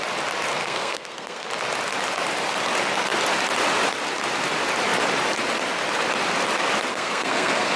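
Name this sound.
waterfall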